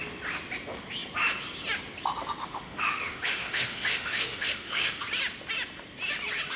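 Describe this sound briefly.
A group of Celebes crested macaques making agitated calls while fighting: many short, high-pitched calls overlapping in a dense, continuous chorus.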